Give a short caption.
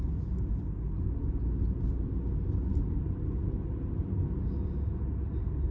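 Opel Astra H being driven: a steady low rumble of engine and road noise.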